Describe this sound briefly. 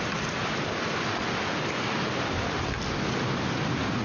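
Steady rush of a fast-flowing creek, with dry brush and twigs snapping and crackling as someone pushes through it.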